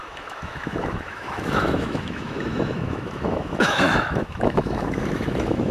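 Paddle strokes in calm, shallow water: the blade dipping and splashing every second or two, loudest about three and a half seconds in, with wind rumbling on the microphone.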